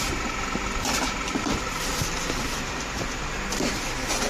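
A cardboard box being opened by hand: its flaps are pulled and handled, with three sharp snaps or knocks, the loudest about one and a half seconds in, over a faint steady hum.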